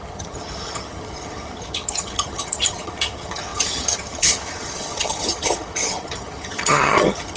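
Scattered light clicks and ticks, with one sharp click about four and a half seconds in and a short rustling burst near the end.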